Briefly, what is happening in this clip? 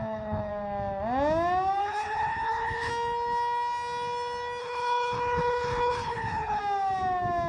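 Darley Champion electromechanical fire siren sounding its weekly test signal.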